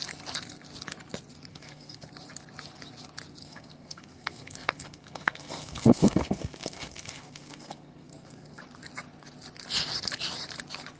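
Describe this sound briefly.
A puppy licking peanut butter off the camera right at the microphone: a run of wet licking and smacking.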